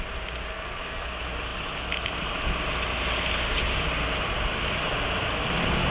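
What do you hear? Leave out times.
Fire engine's diesel engine running and revving as it pulls out of the station and drives past.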